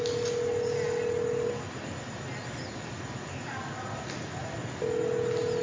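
Ringback tone from a smartphone on speaker while an outgoing call waits to be answered: a steady single-pitch beep about two seconds long, then a second one starting about four and a half seconds in.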